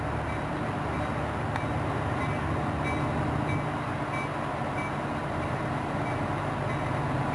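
EMD F59PH-type diesel locomotive engine running steadily under load, a deep drone with its exhaust smoking heavily.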